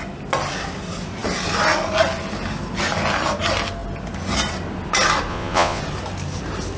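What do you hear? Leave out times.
A spatula stirring and scraping a thick mawa and sugar-syrup mixture around a metal kadai, with irregular rubbing strokes. Now and then there is a sharp click as it knocks the pan.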